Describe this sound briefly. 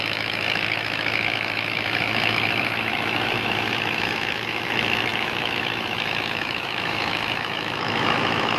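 A tractor engine running steadily under load, driving a rice (paddy) thresher whose drum and blower make a continuous whirring rush.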